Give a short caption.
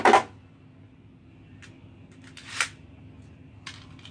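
Beyblade Burst spinning tops in a plastic stadium: scattered sharp clicks and knocks of tops hitting the stadium and each other.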